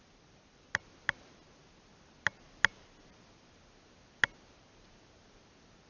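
Five short, sharp clicks over a faint, quiet background: a pair about a third of a second apart, another pair a little over a second later, and a single click near the end.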